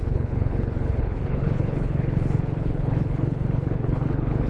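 Motorcycle engine running steadily as the bike cruises along the road, heard close up from the rider's seat.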